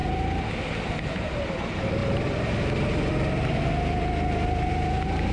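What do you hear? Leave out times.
Honda GX270 single-cylinder four-stroke engine of a Sodi SR4 kart heard from the driver's seat, revving up out of each corner and dropping back when the driver lifts, over and over through the lap.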